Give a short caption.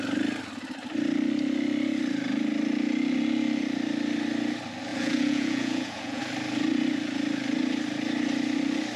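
KTM 500 single-cylinder dirt bike engine running under load while ridden slowly over rocks and gravel. The throttle opens and closes, and the engine note drops briefly several times.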